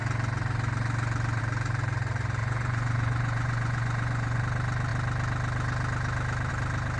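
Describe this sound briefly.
Compact tractor's diesel engine running steadily, driving a homemade PTO-powered post-hole auger boring into soil.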